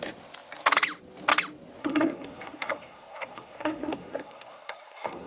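A few ringing hammer blows on the steel steering knuckle and arm of a Kubota B7500 front axle. Near the end a power impact wrench starts with a steady whine, running the cover bolts out.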